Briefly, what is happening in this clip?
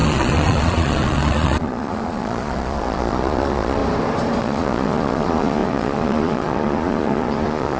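Heavy trucks driving past on a wet street, with diesel engine noise and tyre hiss.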